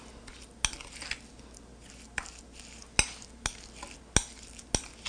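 Metal spoon stirring a thick marinade paste in a glass bowl, with faint, scattered clinks of the spoon against the glass, about seven in all.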